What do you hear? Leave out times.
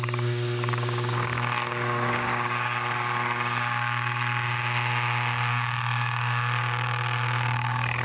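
Twin piston engines and propellers of a Piper PA-31-350 Navajo Chieftain droning steadily in the cockpit during an instrument approach.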